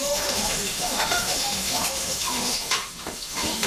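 Breaded brie pan-frying in hot oil in a skillet, a steady sizzle, with metal tongs clicking against the pan now and then as the pieces are turned.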